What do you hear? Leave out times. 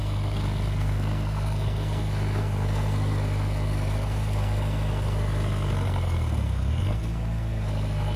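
Komatsu D20A bulldozer's diesel engine running steadily under throttle.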